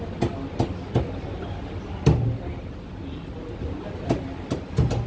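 Meat cleaver chopping poultry on a thick wooden chopping block: sharp, irregular strikes, about a dozen, with a quick run of them near the end.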